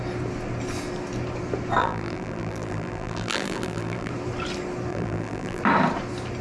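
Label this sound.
dishes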